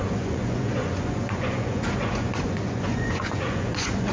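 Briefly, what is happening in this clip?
A plastic scraper scraping roasted aubergine flesh off the charred skin on a metal counter: irregular scrapes and small clicks.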